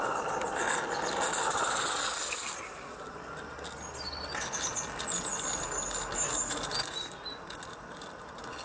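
Small live steam garden-railway locomotive, a Roundhouse 'Dylan', running light engine: a fast chuffing hiss from its exhaust with wheels clicking over the track. It is loud at first and drops away suddenly about two seconds in. A few short high squeaks come later.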